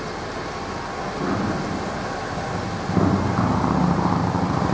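Fire engines running, a steady low rumble that grows louder about one and a half seconds in and again about three seconds in.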